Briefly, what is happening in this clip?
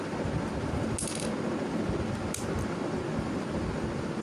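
Hard plastic clicks and clacks from a building-block 3x3x3 puzzle cube being turned and handled.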